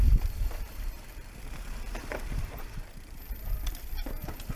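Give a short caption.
Electric mountain bike rolling down a dirt trail: an uneven low rumble of tyres on the ground and air on the microphone, with scattered sharp clicks and rattles from the bike.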